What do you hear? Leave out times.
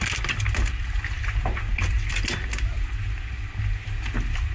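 Sharp knocks and thumps on a boat's deck as a freshly landed skipjack tuna is handled, in clusters with short gaps between, over a steady low rumble of the boat.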